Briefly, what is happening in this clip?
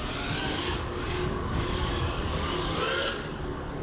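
Small FPV whoop drone's motors and guarded propellers whining, the pitch sweeping up and down with the throttle.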